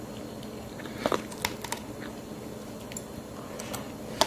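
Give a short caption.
Light clicks and taps of camp dishes and utensils being handled.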